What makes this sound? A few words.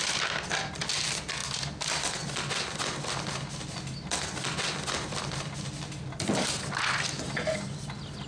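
handcuffs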